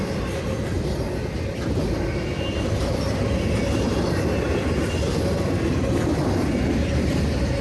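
CSX intermodal and autorack freight train rolling through the crossing at speed: a loud, steady rush of wheels on rail, with a faint steady tone running under it.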